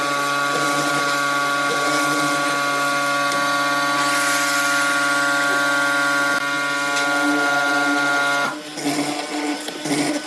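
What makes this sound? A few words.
mortiser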